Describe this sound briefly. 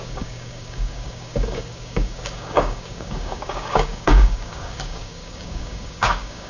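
Hard plastic trading-card cases clacking as they are handled and set down among other cases: about seven scattered clicks and knocks.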